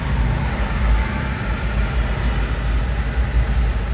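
Train of empty autorack freight cars rolling past at a distance: a steady rumble and rattle of wheels on rail, swelling about a second in.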